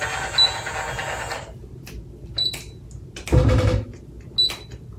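Conair automatic hair curler's motor running, then stopping about one and a half seconds in, followed by short high beeps about every two seconds, the signal that the curl is done. A loud handling bump comes about three and a half seconds in.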